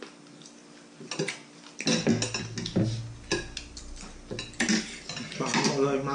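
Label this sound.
cutlery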